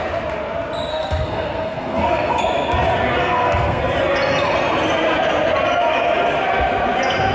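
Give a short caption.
Basketball being dribbled on a hardwood gym floor with sneakers squeaking, under indistinct shouts and chatter from players and spectators, echoing in a large gym.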